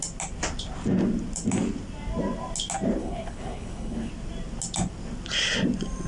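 Four pairs of sharp clicks, a computer mouse's button pressed and released as each letter is tapped on a phone's on-screen keyboard.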